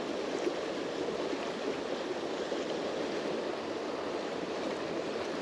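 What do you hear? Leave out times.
Fast river water rushing over a shallow, rocky run, making a steady, even rushing.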